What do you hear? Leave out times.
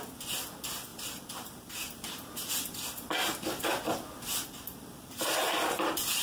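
Hand trowel scraping and working a stiff, sticky concrete mix in a countertop mold.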